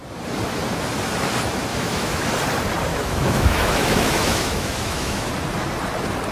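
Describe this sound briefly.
Ocean surf breaking on a beach.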